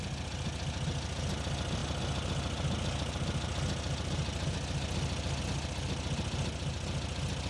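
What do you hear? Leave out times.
1970 VW Beetle's air-cooled flat-four engine idling steadily at around 850 rpm, with an even pulsing beat. This is the stage of setting the carburettor's idle mixture screw for the highest idle speed.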